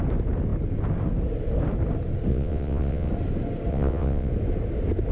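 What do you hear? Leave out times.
Steady wind rushing over the microphone of a camera carried on a moving bicycle, with no letup.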